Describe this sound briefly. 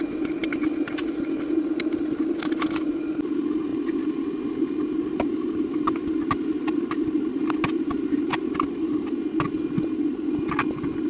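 A steady hum of a fan or small motor running throughout.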